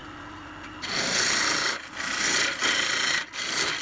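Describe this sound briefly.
Hand-sanding an old pine vase as it spins on a wood lathe.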